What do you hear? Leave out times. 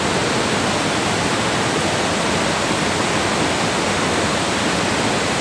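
River water rushing steadily over and around boulders, an even unbroken roar of flowing water.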